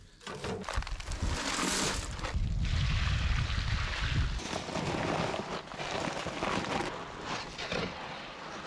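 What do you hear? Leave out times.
Wet concrete being mixed with a rake in a metal wheelbarrow: gravel and cement scraping and sloshing against the tray in uneven strokes.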